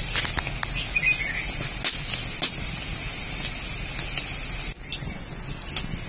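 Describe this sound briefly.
Open wood fire burning dry corn husks around roasting corn cobs, crackling softly with three sharp pops. A steady high-pitched insect chorus runs underneath.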